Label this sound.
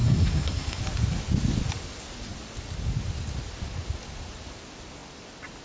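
slingshot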